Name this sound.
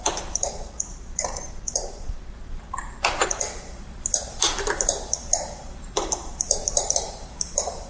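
computer mouse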